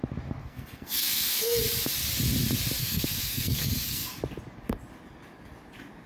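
A loud, steady hiss that starts and stops abruptly and lasts about three seconds, with light knocks and clicks of movement around it.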